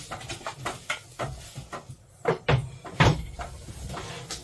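Series of knocks and clunks as a removable dinette table top and its post are handled and set down, with two louder thumps about two and a half and three and a quarter seconds in.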